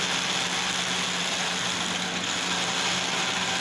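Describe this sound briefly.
Electric power drill boring into the ceiling to make the hole for a ceiling-fan anchor hook fastener.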